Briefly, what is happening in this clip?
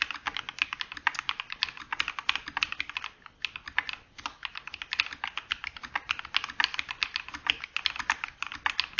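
Fast typing on a mechanical keyboard fitted with Alpaca linear switches (polycarbonate top housing, nylon bottom housing, POM stem, lightly factory-lubed): a dense, quick run of keystrokes broken by a few short pauses.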